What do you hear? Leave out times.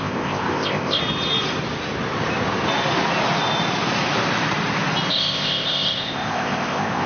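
Steady road traffic noise from a busy street.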